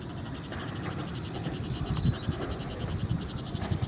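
A high-pitched, rapid, evenly pulsing trill, about ten pulses a second, which the uploader takes for a bird calling in a nearby tree; it stops just before the end. Low rustling comes and goes underneath.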